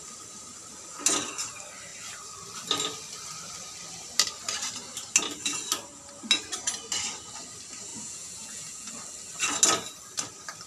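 A perforated metal skimmer scraping and clinking against the side of a kadhai as fried Manchurian balls are scooped out of hot oil, over a steady sizzle of frying. The clinks come at irregular moments, the loudest near the end.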